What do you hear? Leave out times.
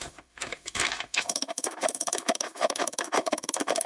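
A few soft rustles and ticks as the sushi-seasoning pouch is handled and squeezed out.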